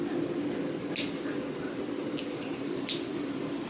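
Nail clippers cutting a puppy's toenails: two sharp clips, about a second in and about three seconds in, with a few fainter ticks between.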